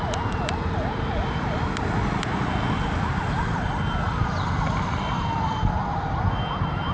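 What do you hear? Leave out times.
Sirens of a fire-truck and police-escort convoy sounding together.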